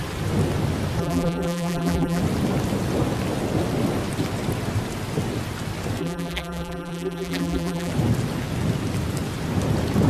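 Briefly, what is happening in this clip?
Heavy rain falling steadily in a thunderstorm.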